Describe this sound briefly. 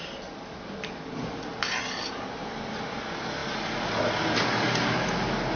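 Metal fork and spoon scraping and clinking against a plate while tossing and eating chow noodles, with a few sharp clinks.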